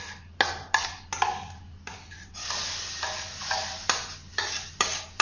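A spoon clicking and scraping irregularly against a steel bowl as thick tamarind pulp is scooped out into a hot non-stick pan, with a brief sizzle about two and a half seconds in as the pulp lands on the hot pan.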